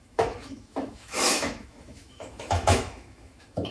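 Kitchen handling sounds from cookware and utensils at the stove and counter: a few short, separate knocks and clatters with a brief scrape about a third of the way in, the loudest knock near the end.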